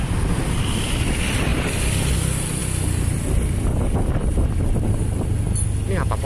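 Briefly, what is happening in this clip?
Steady low rumble of a vehicle driving slowly along a street.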